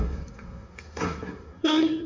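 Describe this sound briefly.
Car door of a 2012 VW Polo sedan being worked: several clunks.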